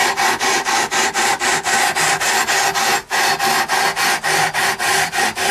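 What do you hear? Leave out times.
#320 sandpaper on a long StewMac leveling beam rubbing back and forth across a guitar's metal frets in quick, even, repeated strokes: the frets are being leveled after a refret.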